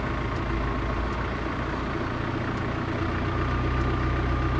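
Vehicle engine running steadily, heard from inside the cabin as an even low drone with a faint steady whine above it.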